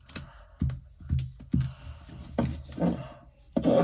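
A glue stick rubbed in short strokes over folded paper on a wooden tabletop, about two scratchy, thudding strokes a second. A louder clatter of knocks starts just before the end.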